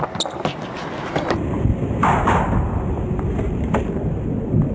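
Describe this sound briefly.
Skateboard wheels rolling on concrete ramps, broken by several sharp clacks and knocks of the board popping, hitting ledges and landing.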